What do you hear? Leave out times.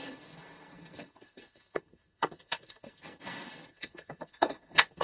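Handling noise from a CNC router lying on its side being moved around on a lifting table: scattered light knocks and clicks.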